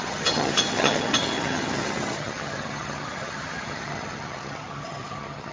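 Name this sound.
hammer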